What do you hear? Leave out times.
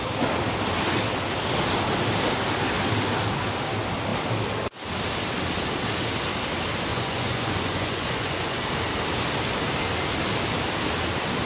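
Steady rush of splashing water: slide outlets pouring into a pool.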